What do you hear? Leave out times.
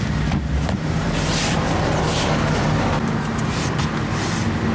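Hands shifting and pressing a molded rubber Toyota RAV4 cargo liner into place on the cargo floor: scattered light taps and rubbery rustles over a steady low hum.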